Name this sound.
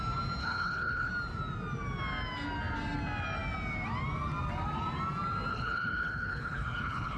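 siren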